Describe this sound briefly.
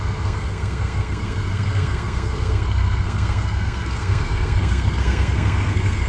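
Farm tractor diesel engines running steadily in the field, with a heavy low rumble.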